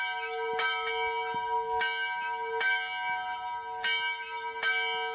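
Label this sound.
church bell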